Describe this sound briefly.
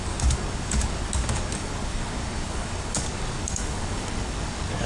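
Computer keyboard being typed on.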